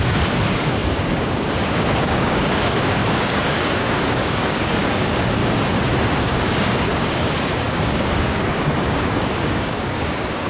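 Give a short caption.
Ocean surf breaking and washing over a black lava-rock shoreline.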